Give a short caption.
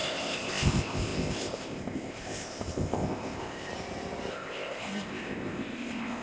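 Two-stroke racing kart engines on track, a Rotax Micro Max among them, each revving up in pitch along the straights and dropping back into the corners.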